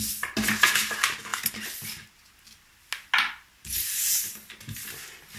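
Tarot cards being gathered up by hand and slid off a tabletop: a run of soft rustles and taps, with a sharp click and a short burst about three seconds in.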